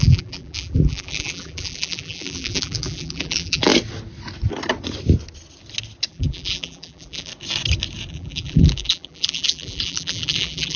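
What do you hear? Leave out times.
Snap-off utility knife blade shaving and cutting a wine cork: irregular scraping and crackling as the blade cuts through the cork, with scattered small clicks and knocks.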